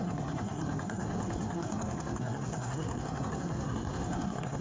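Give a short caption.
Single-cylinder Yanmar diesel engine of a two-wheel hand tractor chugging steadily under load while it ploughs a flooded rice paddy.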